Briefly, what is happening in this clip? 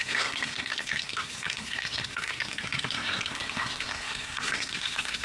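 Small fish deep-frying in hot oil in an iron kadai, a steady crackling sizzle with many small pops.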